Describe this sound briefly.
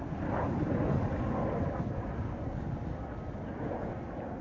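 Distant, steady rumble of the Airbus A220-300's Pratt & Whitney PW1500G turbofans running at low taxi power, heard from far across the airfield.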